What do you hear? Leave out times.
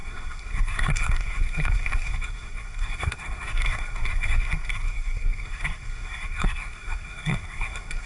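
Mountain bike riding fast over a dirt forest singletrack.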